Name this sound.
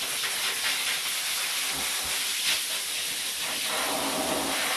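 dog dryer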